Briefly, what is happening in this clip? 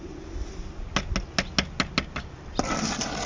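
Scattered light clicks and taps of hand work with small hard objects.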